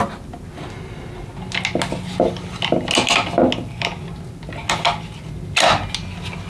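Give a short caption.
Scattered clicks and clinks of brass plumbing fittings being handled and threaded together as a shutoff valve is fitted to a water filter's outlet.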